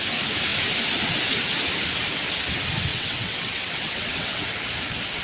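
Heavy downpour and strong wind of a derecho thunderstorm, a steady rushing hiss of rain and thrashing trees, with one short low thump right at the end.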